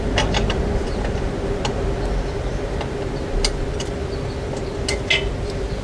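Scattered light metallic clicks and ticks from hands and tools working at an AJS 125 motorcycle's rear drum brake hub, with one sharper click near the end.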